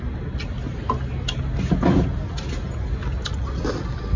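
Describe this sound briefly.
A person chewing a bite of raw iba (bilimbi), a very sour fruit, with irregular small clicks and crunches.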